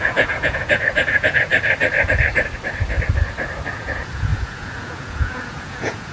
Dog shakes himself and panting. Outdoor recording.
dog, panting, shake